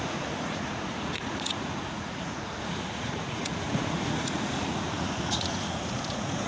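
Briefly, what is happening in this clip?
Ocean surf breaking and washing over a low rocky shore ledge: a steady rush of whitewater that swells and eases as each wave comes in.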